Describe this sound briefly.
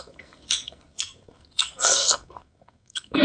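A person chewing mouthfuls of fried rice close to the microphone: many small wet mouth clicks, with a few louder, longer bursts of chewing.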